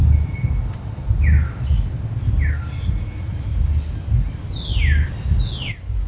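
Four short, high-pitched animal calls, each sliding downward in pitch, the last two longer and starting higher. A steady low rumble runs underneath.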